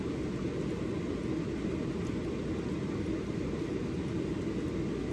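A steady, low rumbling noise at an even level throughout.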